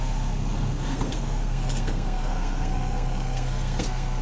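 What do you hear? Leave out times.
Tractor engine running steadily under load while driving a PTO-powered stalk shredder through sunflower stalks.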